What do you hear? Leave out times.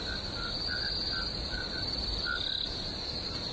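Night chorus of crickets keeping up a steady high trill, with frogs repeating short calls underneath.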